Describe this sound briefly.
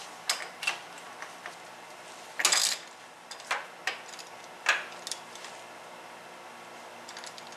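Metal hand tools clinking and clanking against a tractor engine's fittings as a socket wrench is worked around the oil cooler and filter: a dozen or so separate sharp clicks and knocks.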